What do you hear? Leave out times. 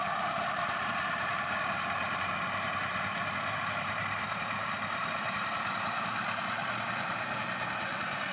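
Two-wheel power tiller's single-cylinder diesel engine running steadily under load as its rotary tines till dry soil.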